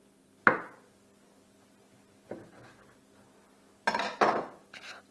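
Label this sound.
kitchen knife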